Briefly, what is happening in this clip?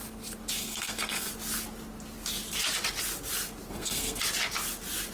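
Pages of a paper instruction manual being leafed through quickly: a run of short papery flicks and rustles, irregularly spaced.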